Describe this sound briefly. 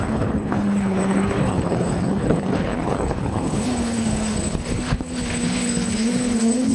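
DJI F550 hexacopter's six electric motors and propellers whining in fast flight, their pitch sliding up and down as the throttle changes, over a steady rush of wind across the onboard camera's microphone.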